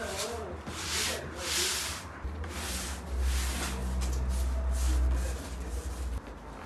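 Hands rubbing and pressing a coiled rope of dough against a wooden tabletop, a rubbing, sliding sound coming in swells, with a low rumble through the middle.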